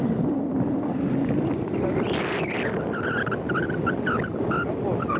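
Motorcycle engine running steadily under way, with wind noise on the microphone. A little over two seconds in there is a brief rising-and-falling whoosh.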